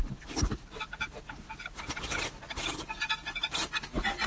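Close-up eating sounds: chewing and mouth noises, with chopsticks clicking and scraping on a plate, and a quick run of louder clicks near the end.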